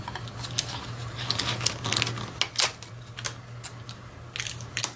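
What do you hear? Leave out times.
Copper foil tape crinkling and clicking as it is pressed and smoothed into a plastic case by fingers and its paper backing is peeled away.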